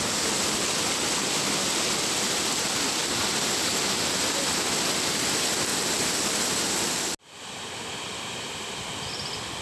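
River water rushing loudly over a low concrete weir and rocky rapids, a steady roar of white water. About seven and a half seconds in it cuts off abruptly to a quieter flow, with wind buffeting the microphone near the end.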